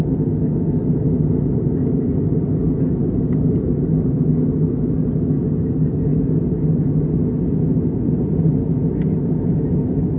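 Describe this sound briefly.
Cabin noise inside a jet airliner in flight: a steady low rumble of engines and rushing air.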